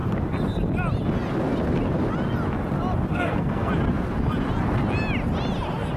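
Wind buffeting the microphone, a steady low rumble, with faint distant shouts from players and spectators.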